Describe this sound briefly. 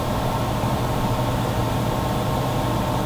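Steady low hum with a faint constant tone over a noise bed, like a fan or appliance running in a small room.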